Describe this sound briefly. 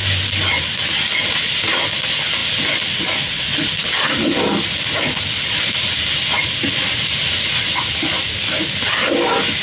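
Pieces of intestine and green chili stir-frying in a pan with seasoning just added: steady sizzling, with a spatula scraping and knocking against the pan throughout.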